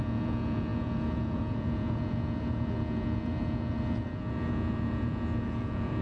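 Boeing 737-900ER in flight, heard from inside the cabin over the wing: the CFM56-7B turbofan and the airflow make a loud, steady drone with several steady whining tones over it.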